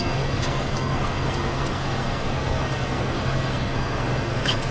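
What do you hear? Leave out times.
Steady low engine drone and road noise from inside a moving truck cab.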